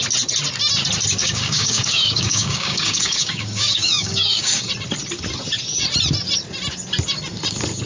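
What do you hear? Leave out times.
Small finches chirping in rapid, high-pitched clusters of twitters.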